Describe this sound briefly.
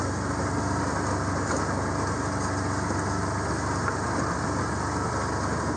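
Engine of the vehicle the filmer rides in, running steadily at low speed along a dirt track.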